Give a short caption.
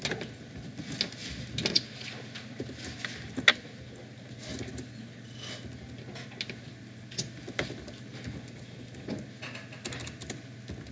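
Irregular keystrokes on a computer keyboard as code is typed, over a steady low hum.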